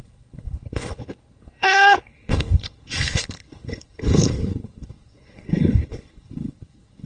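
A grey-and-white domestic cat gives one short, warbling meow about one and a half seconds in, the loudest sound. Around it come soft rubbing noises and short low rumbles as the cat brushes against the phone.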